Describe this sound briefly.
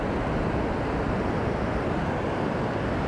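Steady rush of surf breaking along the shore, mixed with wind on the microphone.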